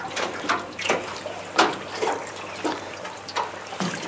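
Small waves lapping against the side of an aluminium boat in irregular little splashes.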